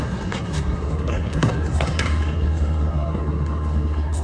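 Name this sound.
tennis ball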